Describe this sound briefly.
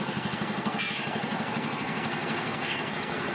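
An engine running steadily with a fast, even putter.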